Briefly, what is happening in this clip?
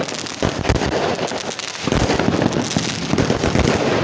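Fireworks going off in a dense, continuous barrage: many sharp bangs and crackles overlapping, very loud, with aerial shells bursting overhead.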